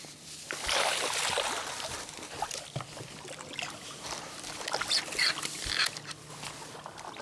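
Rod-and-reel handling on a bass boat: a rushing swish of the cast about half a second in, then scattered light clicks and taps, the sharpest one about six seconds in, over a faint steady hum of the boat's electric trolling motor.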